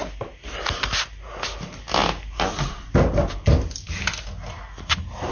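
Irregular rustling and clicks of handling and moving about, with a few dull thumps, the loudest about three and a half seconds in.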